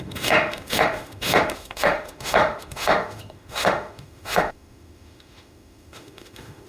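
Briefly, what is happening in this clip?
Kitchen knife cutting on a wooden cutting board.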